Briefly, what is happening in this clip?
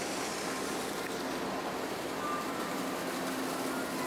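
Steady mechanical hum and even rushing hiss of a docked car ferry's machinery running, heard from its open deck.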